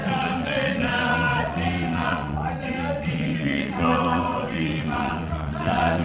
The small pub in the historic center of Zadar was crowded with people singing and celebrating the Independence Day of Croatia.
Zadar, Croatia